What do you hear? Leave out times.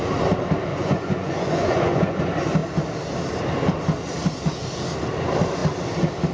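Keisei 3700 series electric multiple-unit train passing close by with a steady rumble. Its wheels clack over the rail joints again and again, often in quick pairs.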